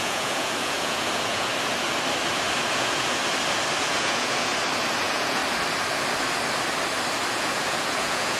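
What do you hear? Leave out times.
Awamata Falls, a waterfall cascading down a sloping rock face into a pool, rushing steadily.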